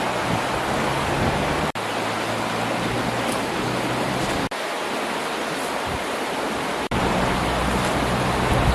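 Wind noise on the microphone outdoors: a steady rushing hiss that breaks off for an instant three times, with louder low buffeting near the end.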